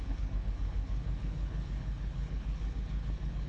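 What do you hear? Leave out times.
Twin Cummins QSC 600 hp marine diesels driving Hamilton waterjets, heard from inside the wheelhouse while the boat is underway: a steady low rumble.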